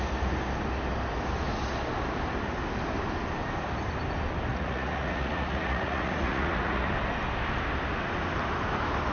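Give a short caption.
Airbus A319 airliner on final approach, gear down.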